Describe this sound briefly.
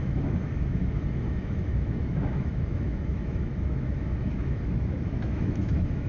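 Passenger train running with a steady low rumble and a few faint knocks here and there.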